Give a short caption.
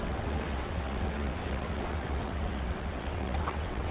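Steady low engine drone of a large container ship passing close by, mixed with a haze of wind on the microphone and water wash.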